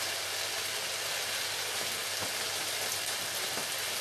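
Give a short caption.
Thick onion-tomato masala sizzling steadily in a non-stick wok, a hiss with faint scattered crackles.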